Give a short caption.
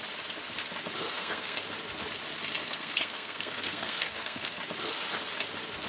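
Meat and peppers sizzling on a gas grill: a steady frying hiss scattered with many small pops and crackles.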